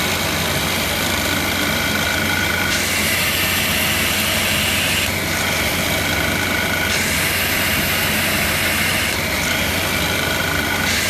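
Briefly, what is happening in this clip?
Drill press motor running steadily while a 6 mm sintered diamond drill bit grinds wet through glass, one hole after another.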